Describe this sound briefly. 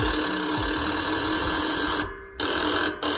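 Riding lawn mower's electric starter cranking the engine in three goes.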